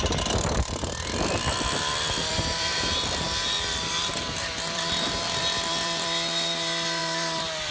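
Petrol cut-off saw revving up and held at high speed while its disc cuts along the roof beside the chimney, a loud steady engine whine over cutting noise. Near the end the engine drops back and its pitch falls.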